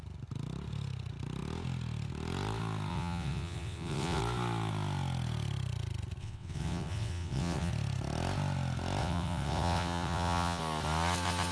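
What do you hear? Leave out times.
Yamaha YBR 125's single-cylinder four-stroke engine through an Akrapovič aftermarket silencer with its dB-killer fitted, blipped repeatedly with quick rises and falls in revs.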